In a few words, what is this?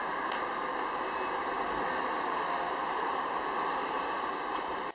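street ambience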